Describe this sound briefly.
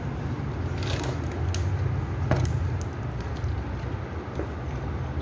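A few scattered clicks and taps of tools and fan parts being handled, over a steady low hum.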